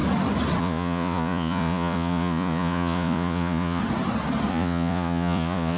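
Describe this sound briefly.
Steady rumble of passing road traffic, with short high chirps scattered through it.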